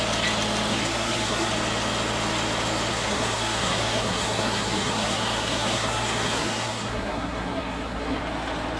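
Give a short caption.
Tractor engine running steadily as it drives a PTO sawmill.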